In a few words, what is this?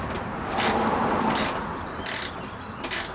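ratchet wrench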